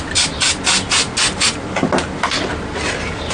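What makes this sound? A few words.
spray can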